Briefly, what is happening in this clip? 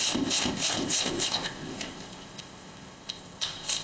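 Hand ratchet clicking as it runs down the lower rocker housing bolts on a Harley Twin Cam 88 cylinder head. A few separate clicks come first.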